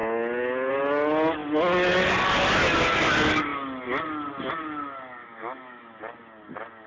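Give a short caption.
Rieju RR 70 moped's two-stroke engine, fitted with an Athena aluminium racing cylinder, revving up through the gears with its pitch climbing and dropping at each shift.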